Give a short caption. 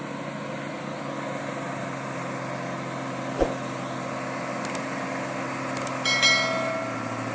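Heavy diesel truck engines. First a Mitsubishi Fuso log truck runs loudly as it passes close by. After a sudden cut comes a quieter, steady engine drone from a heavy truck on the muddy slope.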